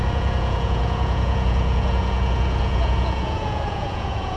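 Inboard diesel engine of a wooden abra water taxi running with a heavy, steady low rumble as the boat pulls away from the jetty. About three and a half seconds in, the rumble eases and its pitch drops a little.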